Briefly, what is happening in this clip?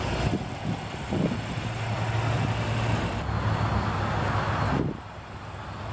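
A car engine idling steadily with a low, even hum.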